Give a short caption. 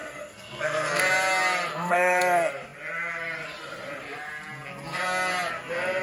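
A flock of ewes and lambs bleating, many high and low calls overlapping one after another.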